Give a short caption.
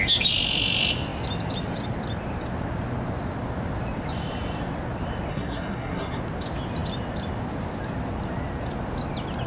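Small songbirds chirping on and off.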